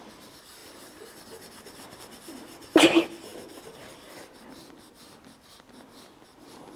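Rubber curry brush scrubbing over a pony's clipped coat: a faint, rapid scratchy rubbing. About two and a half seconds in there is one loud, short puff that stands out over the brushing.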